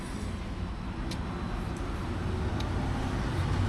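Road traffic going by steadily, a low rumble of passing vehicles that grows slightly louder near the end, with a few short clicks over it.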